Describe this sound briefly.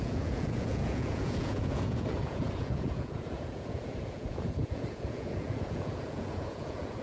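Ocean surf breaking on the beach under heavy wind buffeting the microphone.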